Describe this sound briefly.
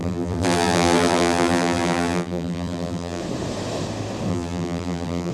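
Ocean surf washing onto a beach, a steady rush with wind on the microphone.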